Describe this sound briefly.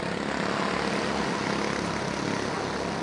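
A pack of quarter midget race cars with small single-cylinder Honda engines running at full throttle as they race past.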